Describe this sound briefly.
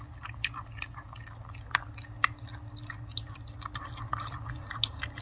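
Shih Tzu chewing and crunching dry kibble from a ceramic bowl: irregular small crunches and clicks throughout, over a faint steady low hum.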